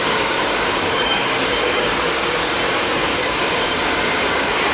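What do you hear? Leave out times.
Hand-held hair dryer blowing on wet hair.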